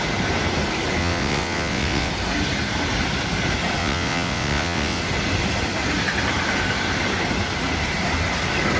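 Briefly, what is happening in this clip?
Intermodal container freight train approaching and passing at speed.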